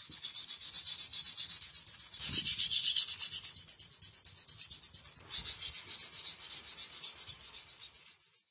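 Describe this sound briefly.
Hand sanding a wooden knife handle with sandpaper: quick, even back-and-forth strokes with a dry, hissing scrape.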